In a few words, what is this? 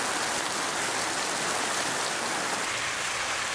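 artificial rain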